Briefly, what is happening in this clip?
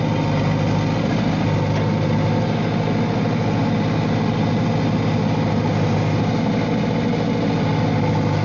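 JCB 3DX backhoe loader's diesel engine running steadily while the machine digs.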